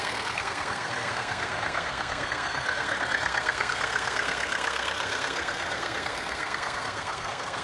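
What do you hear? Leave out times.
Vintage farm tractors' diesel engines running at low speed as the tractors drive past one after another, the sound swelling and fading several times as each one passes.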